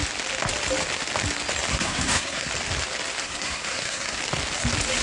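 Horned cattle moving and grazing in wet, leafy vegetation: scattered crackling and rustling with low thuds, and one sharp knock about half a second in.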